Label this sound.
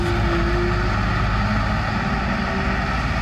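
vehicle engine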